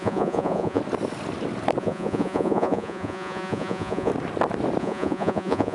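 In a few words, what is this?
wind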